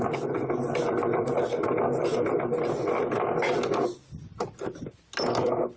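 Domestic electric sewing machine stitching at its slowest speed: a steady mechanical run with fast, even ticking from the needle. It stops about three and a half seconds in, and a brief second run follows near the end.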